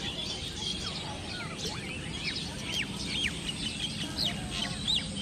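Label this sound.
rooster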